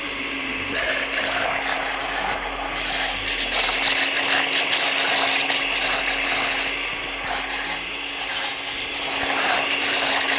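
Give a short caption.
Countertop blender running steadily while it blends a creamy chili-and-cheese sauce, its motor giving a constant hum under a whirring rush.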